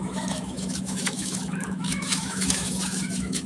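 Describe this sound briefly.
A kitchen knife cutting a peach on a wooden cutting board: irregular small taps and scrapes of the blade against the board, over a steady low hum.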